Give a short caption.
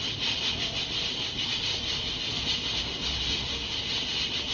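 Nigro external-lock pressure cooker hissing as steam escapes through its valve: a steady high hiss with a fast flutter, the sign that the cooker is up to pressure and cooking.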